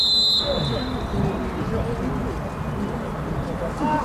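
Referee's whistle: one short, shrill blast of about half a second at the start, signalling play to restart for a goal kick. After it, faint open-air pitch ambience with distant voices of players.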